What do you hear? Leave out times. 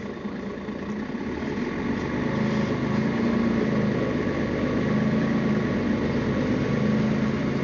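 Mercedes-Benz Citaro Facelift city bus engine idling at a standstill.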